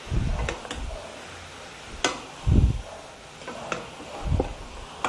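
Wooden spatula stirring and tossing peas and broccoli in a stainless steel frying pan: scattered sharp clicks of wood against the pan, with three dull thumps.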